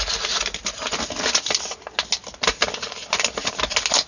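A sheet of paper being folded and creased by hand while making a paper airplane, a run of irregular sharp crinkles and crackles as a flap is folded over and pressed down.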